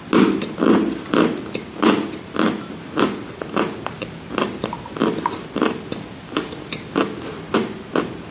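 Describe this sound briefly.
Chewing a mouthful of edible chalk.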